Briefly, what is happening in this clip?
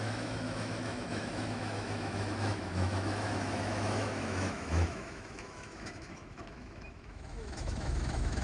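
Mitsubishi Fuso truck's diesel engine running under a heavy load of oil-palm fruit, a steady low hum.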